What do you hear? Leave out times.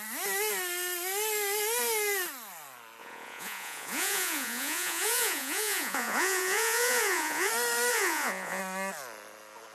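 Stihl two-stroke chainsaw cutting into a tree stump.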